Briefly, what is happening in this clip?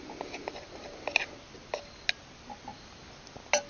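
Wooden spatula scraping and tapping faintly inside a small Lodge cast-iron camp Dutch oven.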